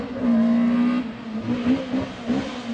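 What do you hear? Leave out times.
Racing car engines revving hard uphill, the pitch climbing and dropping again and again with gear changes and throttle lifts, heard in three separate passes with abrupt cuts between them.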